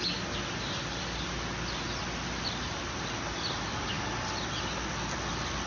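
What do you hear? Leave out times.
Outdoor summer ambience.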